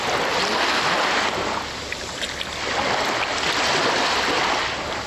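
Recorded ocean surf: waves washing in and out, the rush of water rising and falling in slow swells, cutting off suddenly near the end.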